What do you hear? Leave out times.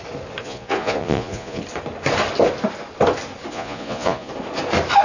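Cardboard toy box with a clear plastic window being handled on a table: irregular scraping, rustling and light knocks of cardboard and plastic as it is tilted, set down and its flap is opened.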